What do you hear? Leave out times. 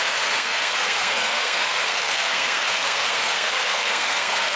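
Water pouring over a weir's straight lip into churning white water: a steady, hissing rush.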